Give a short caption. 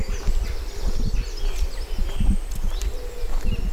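Birds calling and singing outdoors.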